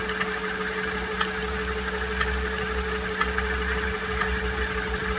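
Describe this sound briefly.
5.25-inch floppy disk drive spinning a diskette while reading it: a low steady motor hum.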